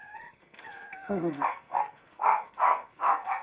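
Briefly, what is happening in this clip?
Miniature Australian Shepherd puppies whining and yapping.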